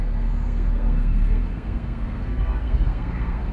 中山區圓山里, Taipei City - MRT train sounds
MRT train sounds, Aircraft flying through, Traffic Sound